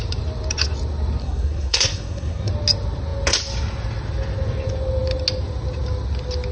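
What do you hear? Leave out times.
Scattered sharp metallic clicks and taps of small steel parts being worked as the AR-15 trigger pins and trigger group come out of the lower receiver, about half a dozen in all, over a steady low hum.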